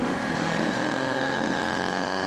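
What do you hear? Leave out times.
Silence.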